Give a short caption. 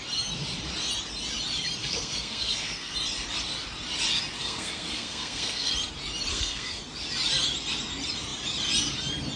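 Many small birds chirping and twittering steadily in the background.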